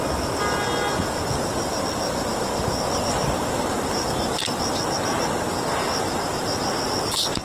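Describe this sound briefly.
Insects chirring: a steady, rapidly pulsing high trill over a continuous low background rush.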